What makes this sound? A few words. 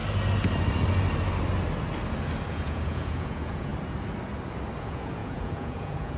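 traffic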